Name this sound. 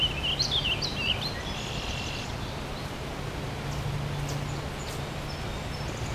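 bird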